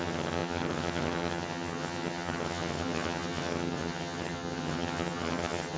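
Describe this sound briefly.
Loud, steady rush of Sapta Koshi floodwater churning at the Koshi Barrage, mixed with heavy wind buffeting the microphone.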